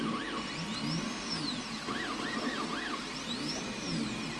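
DIY 3D printer's stepper motors whining as the print head travels back and forth laying down plastic, the pitch rising and falling with each speed-up and slow-down in a string of sweeps.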